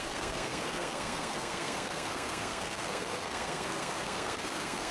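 Steady heavy rain falling on open floodwater, an even hiss.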